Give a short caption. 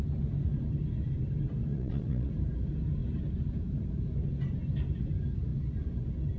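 Freight train cars rolling past a railroad crossing, a steady low rumble heard from inside a car's cabin.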